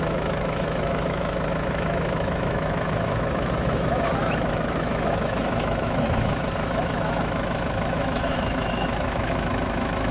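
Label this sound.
diesel engine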